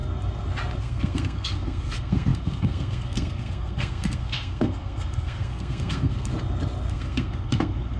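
Hands rolling a flour tortilla burrito on a plastic cutting tray: soft rubbing and pressing with a few light taps and knocks, the clearest about four and a half seconds in, over a steady low hum.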